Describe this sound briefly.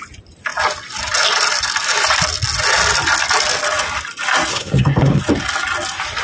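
Water splashing and dripping as a wet fishing net is hauled into a small boat.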